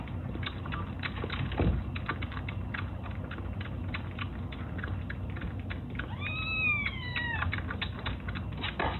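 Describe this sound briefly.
Kitten suckling at a milk bottle, rapid wet clicking of the tongue and lips on the nipple.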